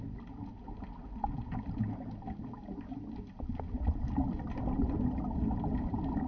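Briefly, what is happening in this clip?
Muffled underwater noise heard through a dive camera's housing: a scuba diver's regulator breathing.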